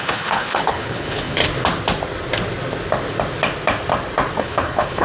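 Wooden spatula knocking and scraping against a frying pan while stir-frying minced chicken in its seasoned liquid over a faint sizzle. The strokes come unevenly at first, then settle into a quick even rhythm of about four a second. The mince is being broken up fine while the liquid cooks off.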